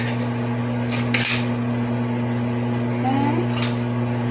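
A metal can of coconut milk being pulled open by its ring tab: a short sharp metallic rip about one and a half seconds in, and a smaller scrape near the end. A steady fan hum runs underneath.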